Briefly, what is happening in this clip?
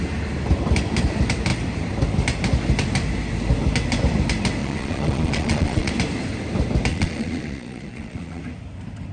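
State Railway of Thailand express train's passenger coaches rolling past close by: a steady rumble of wheels on rails with an irregular run of sharp clacks over the rail joints.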